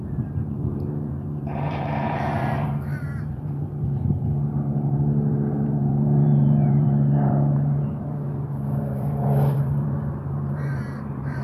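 Harsh bird calls: one long burst about one and a half seconds in and a few short calls near the end, over a steady low hum.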